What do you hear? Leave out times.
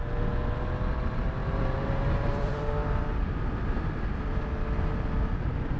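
Triumph Street Triple 765 RS three-cylinder engine under way on the road, its note rising in pitch several times as the bike accelerates, over a heavy low rumble of road and wind noise.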